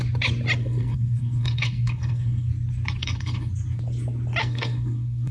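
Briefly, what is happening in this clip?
Sphynx cat chattering: several short runs of quick, clicky chirps, over a low steady hum.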